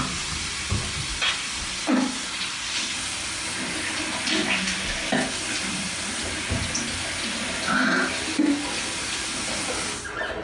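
Bathroom sink tap running steadily into the basin, with a few light knocks over it. The water is shut off about ten seconds in.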